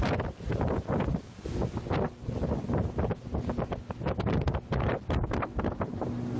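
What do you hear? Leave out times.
Storm wind buffeting the microphone over the rush of heavy seas around a container ship.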